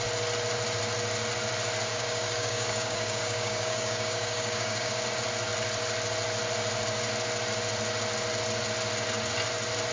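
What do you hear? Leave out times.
Milling machine running steadily with an end mill cutting into a tubular metal shotgun muzzle brake: a constant hum with a steady whine that does not change.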